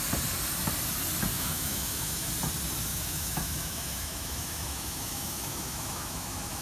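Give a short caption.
Small steam tank engine 72 'Fenchurch', an LB&SCR Terrier, with steady steam hiss and a low rumble as the train runs in with its coach.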